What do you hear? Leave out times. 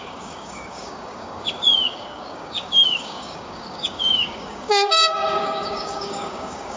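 Class 66 diesel locomotive sounding its horn.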